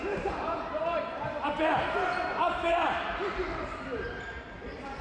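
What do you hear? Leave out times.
Children's handball game in a large echoing sports hall.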